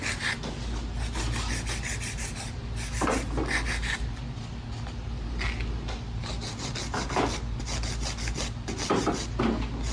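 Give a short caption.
Hand nail file rasping in quick back-and-forth strokes over long coffin-shape artificial nails, shaping them, with a few light knocks.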